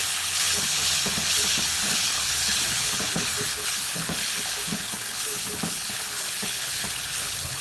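Onion-tomato masala sizzling in a wok over a gas flame as a spatula stirs and scrapes it. Several sharp clicks of the spatula against the pan come in the second half.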